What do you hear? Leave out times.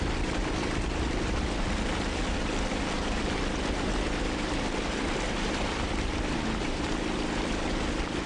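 A small boat's motor running at a steady speed.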